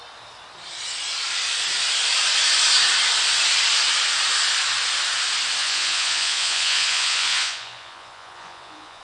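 Steam locomotive letting off steam: a loud, steady hiss that swells up about half a second in and stops abruptly about seven and a half seconds in.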